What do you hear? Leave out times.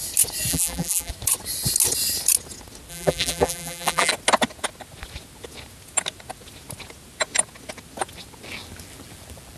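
Hand-tool work on the open cylinder head of a BMW N42/N46 engine.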